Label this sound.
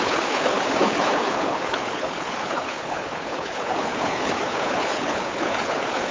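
waves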